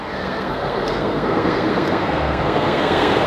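City bus passing on the street close by: a steady rushing of engine and road noise that swells over a few seconds and cuts off abruptly at the end.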